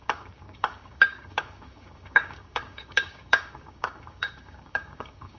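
Wooden spatula knocking and scraping against a ceramic bowl as chopped herbs are scraped out of it into a pot: about two sharp knocks a second, many leaving a short high ring from the bowl.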